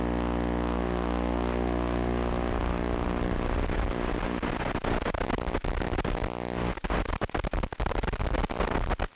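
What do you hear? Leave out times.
Small FPV quadcopter's motors and propellers buzzing steadily in flight, a loud steady hum.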